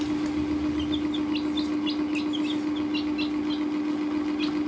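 Baby chicks peeping in many short, high chirps from about a second in, over a steady hum that is the loudest sound throughout.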